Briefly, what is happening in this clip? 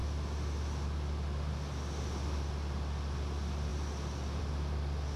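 Light single-engine airplane's piston engine and propeller droning steadily, heard inside the cockpit.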